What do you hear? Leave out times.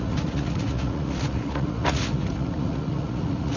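Steady low room hum with scattered soft crackles and rustles of tissue paper.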